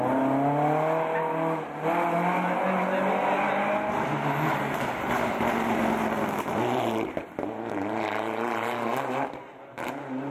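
Rally car engines revving hard through tight tarmac corners across a few edited shots, the pitch climbing and dropping with each gear change; one car is a Mitsubishi Lancer Evolution with a turbocharged four-cylinder.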